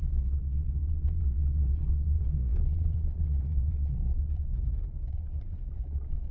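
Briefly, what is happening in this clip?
Inside a Lada Samara 1500 driving over a rocky, loose-stone dirt track: a steady low rumble of engine and tyres, broken by many small clicks and knocks from stones and the rough surface.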